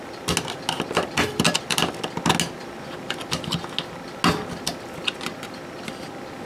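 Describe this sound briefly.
Irregular light clicks and taps of the plastic housing and circuit board of an AcuRite wireless thermometer receiver being handled and pried at during disassembly, bunched into quick runs in places.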